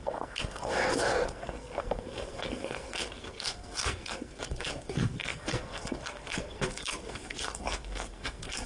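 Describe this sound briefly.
A person chewing a mouthful of rice with dal and vegetable fry, eaten by hand, close to the microphone: many short, wet mouth clicks and smacks.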